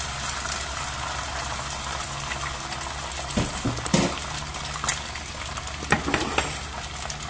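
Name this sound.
frying egg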